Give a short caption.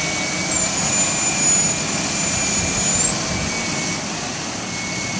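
Ford F550's 6.8L Triton V10 running steadily while it drives the hydraulics of an Altec TA37M aerial boom as the boom is worked, with a steady high whine from the hydraulic system over the engine noise.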